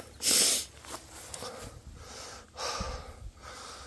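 A man breathing hard while climbing a mountain slope, with heavy breaths about once a second, the loudest about half a second in. A low thump about three seconds in.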